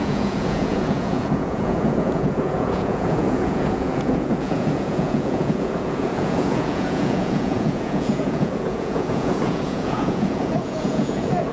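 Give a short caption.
R32 New York City subway train rolling past along the platform, a steady rumble of steel wheels on rail with repeated clicks as the wheels cross the rail joints.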